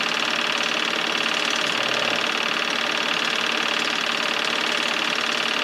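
Film projector running steadily: an even mechanical whirr holding several steady tones.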